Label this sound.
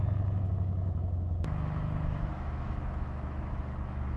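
car engine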